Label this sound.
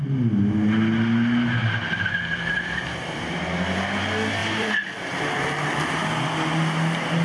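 car engine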